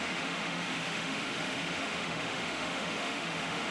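The four turboprop engines of a Lockheed C-130 Hercules running at a steady drone, with a constant low hum under a broad engine noise.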